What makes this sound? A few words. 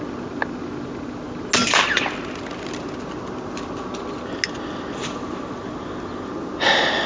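air rifle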